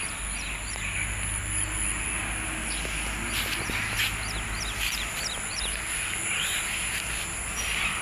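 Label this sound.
bird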